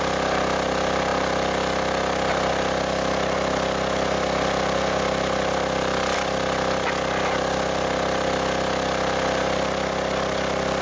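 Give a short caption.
Small air-cooled single-cylinder diesel engine on a hydraulic log splitter, running steadily at a constant speed.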